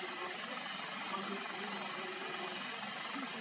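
Dauphin helicopter's turbine engines running on the ground: a steady high whine over a broad, even rush of noise.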